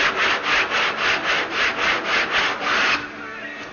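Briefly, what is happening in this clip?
Hand sanding.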